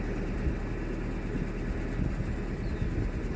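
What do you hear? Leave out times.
Narrowboat engine running steadily under way, a low even rumble.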